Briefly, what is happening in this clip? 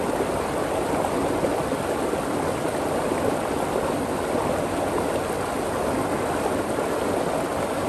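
A stream of water flowing over and between rocks, a steady, even babble.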